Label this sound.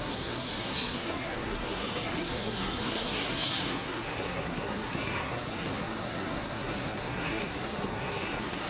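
nature ambience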